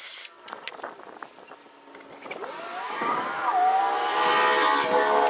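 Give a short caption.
An engine or motor running.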